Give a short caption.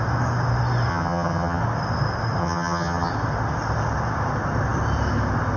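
Outdoor background ambience: a steady hiss with a low hum underneath and a few faint, short high chirps.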